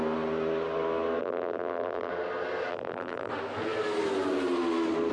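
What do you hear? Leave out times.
Aprilia RSV4 1,000 cc V4 engine of a Wolf GB08 Thunder race car at racing speed.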